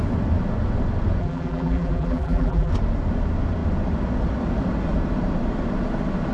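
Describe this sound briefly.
Car driving, heard from inside the cabin: a steady low rumble of engine and tyre noise with a few faint clicks.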